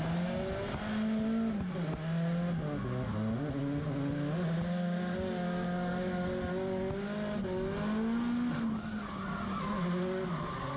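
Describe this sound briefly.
Onboard sound of a drift car at full attack.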